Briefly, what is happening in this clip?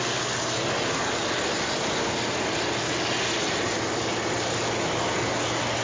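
V8 diesel-electric locomotive DBR 1254 running under load as it hauls a train of vintage carriages, a steady engine note over the rumble of the carriages' wheels on the rails.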